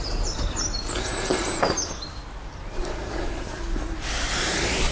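Handling noises from gear on a lawn: two sharp clicks about a third of a second apart a little over half a second in, and a second of rustling near the end, over faint bird chirps.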